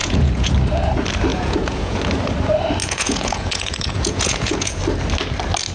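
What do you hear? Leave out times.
Rubber high-pressure washer hose being uncoiled and handled.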